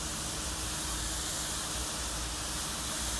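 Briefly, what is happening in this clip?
Thermatech hot-water cleaning lance spraying water at up to 150 °C at low pressure onto brickwork: a steady hiss of the spray and steam. A low steady hum, typical of the cleaning machine, runs underneath.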